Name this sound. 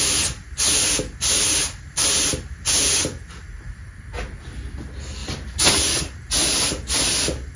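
spray gun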